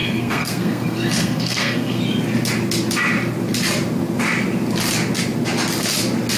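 About a dozen short, breathy puffs of air, unevenly spaced, blown through a noiseless party blowout.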